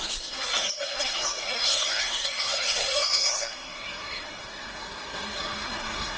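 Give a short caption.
Ichibata Electric Railway 1000 series electric train (set 1003F) moving slowly off.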